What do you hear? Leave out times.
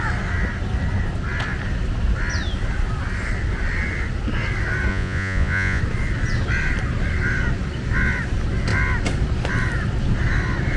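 Crows cawing in a long, near-continuous string of harsh calls, with a few short downward whistles from another bird over a low background rumble.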